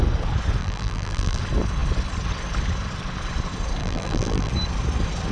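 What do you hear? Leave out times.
Boat's outboard motor running at speed, with wind and rushing water.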